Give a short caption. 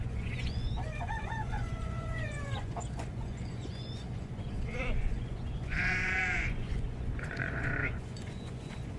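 Sheep in a flock bleating several times.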